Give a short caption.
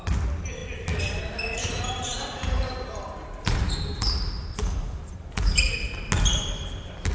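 Basketball play on a wooden gym floor: sneakers squeaking in many short high chirps and the ball bouncing in sharp strokes, with players' voices calling out in a large hall.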